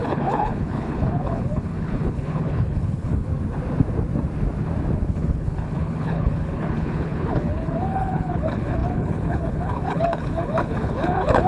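Electric motors of a Proboat Zelos 36 twin RC catamaran whining, the pitch wavering and swooping as the boat hops over the chop, with wind on the microphone and a steady wash of water. The whine is loudest near the start and again near the end as the boat runs close by.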